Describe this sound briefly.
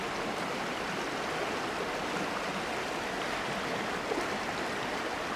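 Rocky mountain river running over boulders in shallow rapids: a steady, even rush of water.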